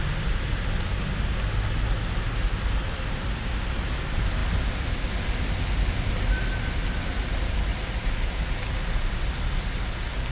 autumn sonic panorama of floating leaves and passers-by caught in the moment of unexpected haste
Slovenia, 7 October, ~18:00